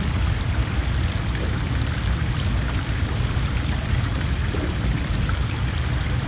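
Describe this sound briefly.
Water running steadily, an even rushing sound with a low rumble underneath and no breaks or single events.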